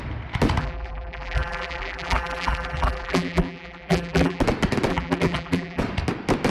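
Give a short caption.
Aerial fireworks display.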